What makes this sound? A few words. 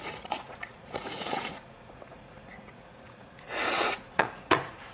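slurping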